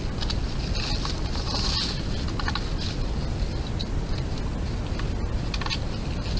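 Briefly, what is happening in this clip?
European badger rooting and feeding in strawberry plants: faint irregular rustling of leaves and small crunching clicks, over the trail camera's steady hiss.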